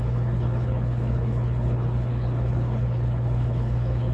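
A steady, unchanging low hum: one deep tone with a fainter rumble beneath it.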